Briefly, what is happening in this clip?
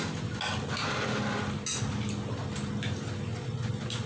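A metal spoon clinking and scraping against a plastic plate during a meal of noodles and rice, with sharp clicks scattered through, over a low steady hum.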